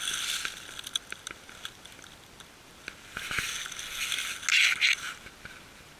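Dry grass, twigs and fallen leaves scraping and crackling against a cat-mounted GoPro as the cat moves through brush, with two louder scrapes close together about five seconds in.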